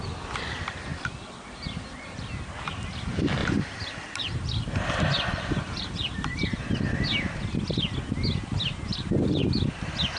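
Small birds chirping with many short, quickly falling notes, over an uneven low rumble.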